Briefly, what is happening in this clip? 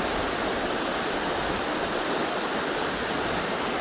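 Steady rush of flowing water.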